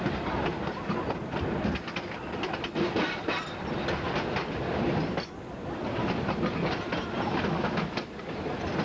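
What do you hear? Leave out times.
Narrow-gauge passenger coach riding along, its wheels rumbling and clicking over the rail joints.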